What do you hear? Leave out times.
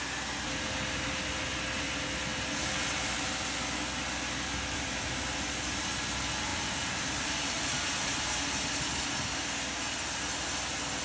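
Sawmill machinery running with a steady, even mechanical noise as timber is sawn.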